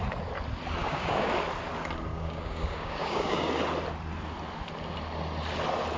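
Wind buffeting the microphone over small waves lapping at a sandy shoreline, the wash swelling every couple of seconds. A low steady hum runs underneath from about a second in.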